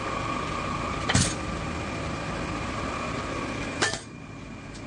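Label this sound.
hammer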